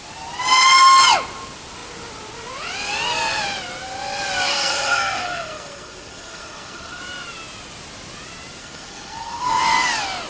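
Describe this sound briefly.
X210 FPV quadcopter's motors whining in three bursts, the pitch gliding up and down with the throttle.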